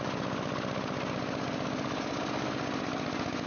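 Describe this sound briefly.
Engine-driven rice thresher running, threshing rice stalks as they are fed in.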